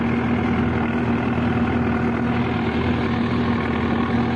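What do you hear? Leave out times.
Preet 6049 tractor's four-cylinder diesel engine running steadily at about 1500 rpm under full load, pulling a disc harrow through ploughed soil.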